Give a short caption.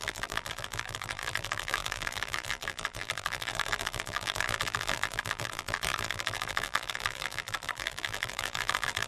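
Computer keyboard keys hammered in a fast, continuous clatter of clicks.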